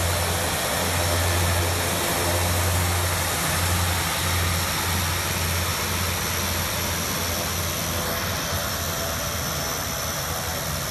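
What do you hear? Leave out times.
de Havilland Canada DHC-6 Twin Otter's twin PT6A turboprop engines running, with a steady low propeller drone under a turbine hiss. It grows gradually quieter as the aircraft taxis away.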